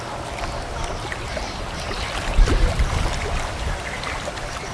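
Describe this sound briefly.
Water rushing and splashing in the bow wave of a passing container ship, under a faint steady hum of the ship's machinery.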